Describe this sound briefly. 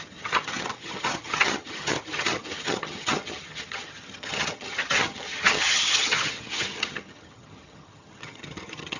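Scissors cutting through brown kraft paper.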